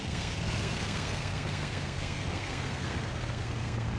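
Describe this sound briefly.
Correct Craft inboard motorboat under way: its engine runs steadily under a rush of water and wind.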